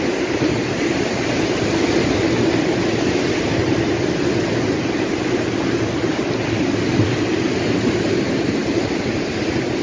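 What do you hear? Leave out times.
Outdoor wind noise on the microphone over a steady background hum.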